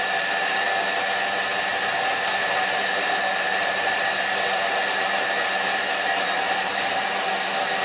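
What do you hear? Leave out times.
Thermomix TM6 motor running at high speed (speed 8), its blade grinding soaked soybeans with water into a slurry. A steady motor whine with a dense rushing noise.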